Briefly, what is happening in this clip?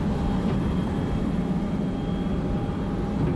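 Aircraft engine noise: a steady drone with a faint high whine held through.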